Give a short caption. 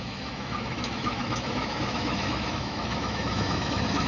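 KAI CC201 diesel-electric locomotive's engine running as it passes, growing louder as it comes close and fading as it moves away.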